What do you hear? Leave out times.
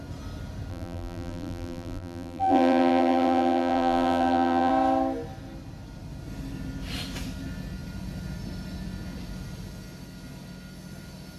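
A BNSF B40-8W's Nathan RS-3L three-chime air horn sounding for a grade crossing.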